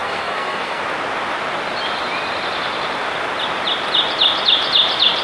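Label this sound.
bird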